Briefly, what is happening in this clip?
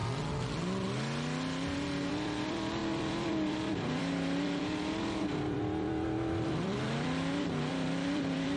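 Stripped-out stock pickup truck's engine revving up and falling back over and over, heard from inside the gutted cab as the truck is driven hard.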